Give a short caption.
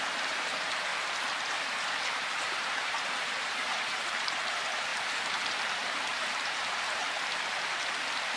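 Steady rain falling: an even hiss with scattered sharp drop hits.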